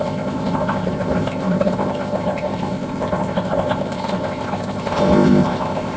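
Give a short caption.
Samsung WW90K5410UW front-loading washing machine mid-cycle: a steady machine hum under water sloshing in the drum around wet laundry.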